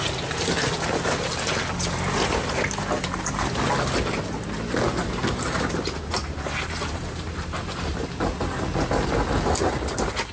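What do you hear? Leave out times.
Off-road truck engine working hard under load with a steady low drone, over frequent knocks and clatters from the tyres and rig on the rough trail.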